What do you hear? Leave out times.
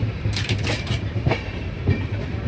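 Farakka Express passenger train rolling past on the next track: a steady low rumble with the wheels clacking over rail joints, and a few brief high squeaks.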